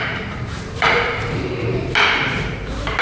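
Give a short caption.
Fighting sticks striking each other in a slow, steady drill.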